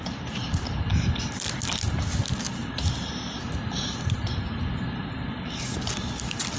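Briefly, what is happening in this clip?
Plastic packets of polymer clay crinkling and tapping as they are set down on a table, a few sharp clicks over a steady low background hum.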